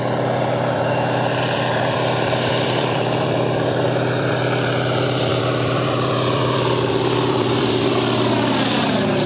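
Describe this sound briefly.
PZL M-18 Dromader's nine-cylinder ASz-62IR radial engine and propeller on a low pass overhead.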